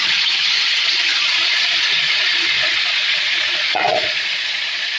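Chicken pieces in a yogurt marinade sizzling in hot oil in a metal pot, a steady frying hiss. A single knock sounds about four seconds in.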